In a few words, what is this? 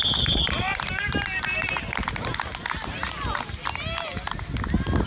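whistle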